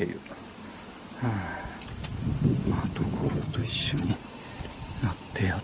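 A steady, high-pitched chorus of insects shrilling throughout. A voice is heard briefly about one and a half seconds in and again near the end, over some low rumbling.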